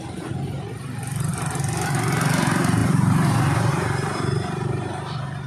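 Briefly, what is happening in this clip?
A passing motor vehicle.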